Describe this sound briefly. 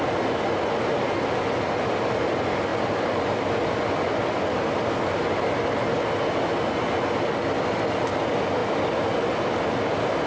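Steady rush of airflow and engine noise on the flight deck of a four-engine jet airliner climbing out after takeoff, with faint steady high-pitched tones over it.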